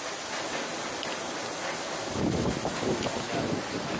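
Steady workshop background noise with a short cluster of knocks and clatter a little past halfway, typical of metal front-fork tubes being handled and fitted.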